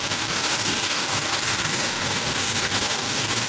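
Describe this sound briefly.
Steady hiss and sizzle of spinach wilting and steaming in a hot stainless steel pot on top of sautéed onions and leek.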